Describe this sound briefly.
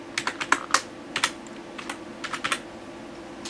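Keys tapped one by one on a computer keyboard while a password is typed: a run of irregular clicks.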